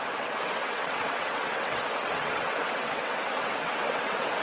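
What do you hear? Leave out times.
Steady rush of river water, even and unbroken.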